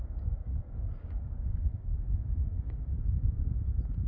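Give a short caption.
Wind rumbling on the microphone, with faint scattered clicks.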